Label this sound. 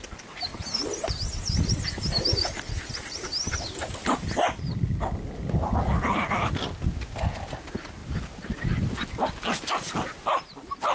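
dog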